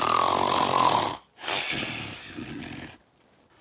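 A man snoring: two long snores, the first the louder, the second trailing off about three seconds in.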